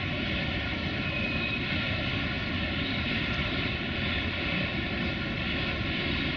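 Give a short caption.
A pair of 060-DA (LDE2100) diesel-electric locomotives with Sulzer engines heading a freight train, their steady engine drone growing slowly louder as they approach.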